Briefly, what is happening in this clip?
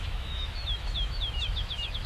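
Several songbirds singing short, repeated trills and phrases over a steady low rumble.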